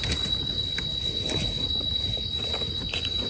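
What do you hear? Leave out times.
A steady high-pitched insect trill, with scattered faint clicks and rustles from hands and a small knife working mushrooms out of soil and dry leaves.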